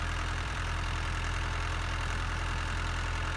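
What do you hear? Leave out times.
Tractor engine idling steadily.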